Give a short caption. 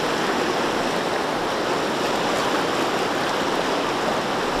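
Upper Sacramento River rushing over rocks in a fast riffle.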